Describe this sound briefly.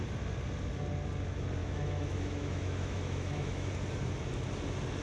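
John Deere 3046R compact tractor's diesel engine running steadily under load, driving its front-mounted snowblower.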